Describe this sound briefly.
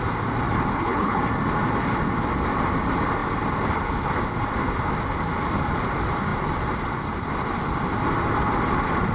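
A vehicle driving along a road.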